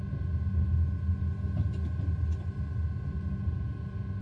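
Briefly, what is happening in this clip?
BB 27000 electric locomotive running along the track, heard from the cab.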